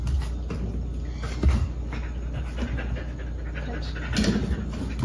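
Dog panting, with a single low thump about one and a half seconds in and a brief rustle a little before the end.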